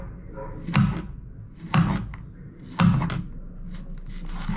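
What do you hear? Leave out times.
Kitchen knife slicing bitter gourd into strips on a wooden cutting board.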